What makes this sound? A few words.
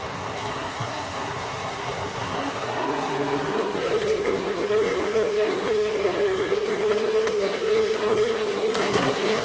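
siren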